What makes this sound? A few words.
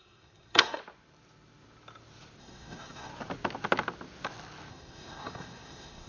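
circular saw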